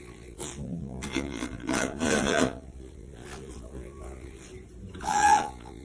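Plastic model wellhead parts rubbing and scraping against each other and the table as they are handled and fitted together, in several short scrapes, the loudest a sharp one with a brief squeak about five seconds in.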